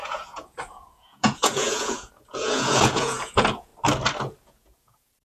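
Handling noise from the metal chassis of an opened Sony CD changer being shifted and turned around: about five separate scraping and knocking bursts, stopping about a second before the end.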